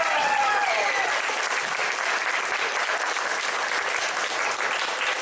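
Audience applauding: dense, steady hand-clapping, with a few cheering voices in the first second or so.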